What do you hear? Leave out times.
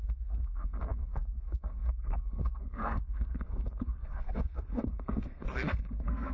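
Water slapping and sloshing against a surfboard's nose and the waterproof camera housing mounted on it, a dense run of irregular splashy knocks over a steady low rumble.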